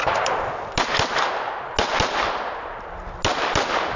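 An STI Trojan 1911-style pistol fired six times in three quick pairs (double taps), the pairs about a second apart, each shot followed by a short echo.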